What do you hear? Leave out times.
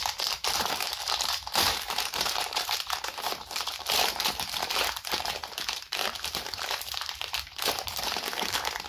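Clear plastic film around a rolled-up speedcubing mat crinkling and crackling as hands pull and crumple it, a continuous run of small crackles with a few sharper snaps.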